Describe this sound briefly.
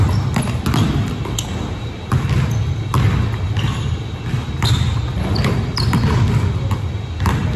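Basketball bouncing on a hardwood gym floor in irregular runs of dribbles.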